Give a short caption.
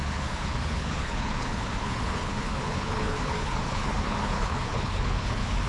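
City street traffic on wet pavement: a steady rumble of passing cars and tyres.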